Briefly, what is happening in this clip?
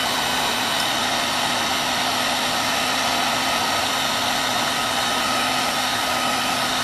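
Black & Decker heat gun, set on 7, blowing hot air: a steady rush of air with a faint whine.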